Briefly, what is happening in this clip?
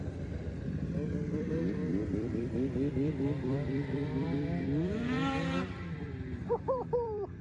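Snowmobile engine running at speed, its pitch rising and falling with the throttle.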